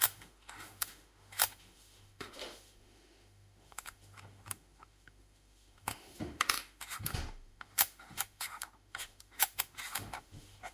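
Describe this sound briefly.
Irregular small clicks and taps of metal parts and screws being handled while the side leg is refitted to a Xiegu X6100 radio, over a low steady hum.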